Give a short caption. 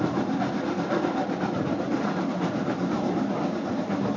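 Passenger car riding on jointed track behind a steam locomotive.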